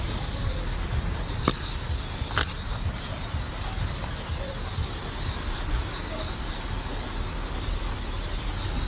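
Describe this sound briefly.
Aerosol spray paint can hissing steadily as it sprays paint, over a low rumble.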